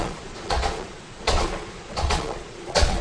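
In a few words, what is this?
footsteps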